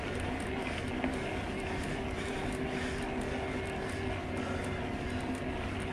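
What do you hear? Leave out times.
Specialized Turbo Levo e-mountain bike's mid-drive motor whining steadily under pedal assist. Several held tones sit over a low rumble of wind and tyres on the path.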